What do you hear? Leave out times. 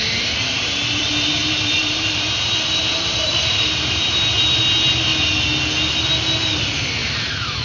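Chainsaw engine running at high revs.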